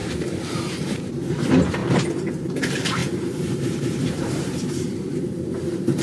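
Steady low mechanical hum of the room, with a few knocks and rustles as a woven beach bag is handled; the loudest knock comes about two seconds in.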